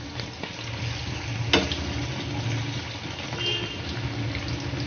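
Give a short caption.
Besan-battered bread pakoras deep-frying in hot oil in a kadhai, with a steady sizzle.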